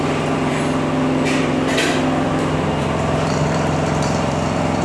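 A steady low mechanical hum, like a running electric motor, with a few brief knocks about one and a half seconds in.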